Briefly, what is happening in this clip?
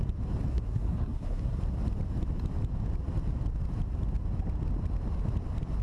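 Wind buffeting the microphone of a camera mounted on a hang glider in flight: a steady low rumble of rushing air.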